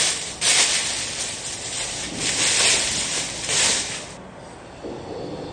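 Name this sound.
plastic wrap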